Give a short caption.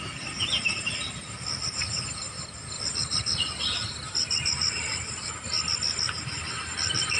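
Crickets chirping faintly.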